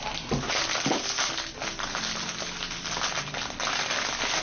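Crinkling and rustling of a metallic foil blind-bag pouch as hands squeeze and pull at its top edge, trying to tear it open by hand.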